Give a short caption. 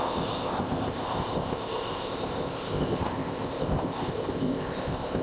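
Virgin Trains Class 390 Pendolino electric train running into the platform and past at close range: a steady rumble of wheels on the rails with scattered clicks and a few faint steady tones.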